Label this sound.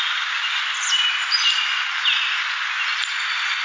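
woodpecker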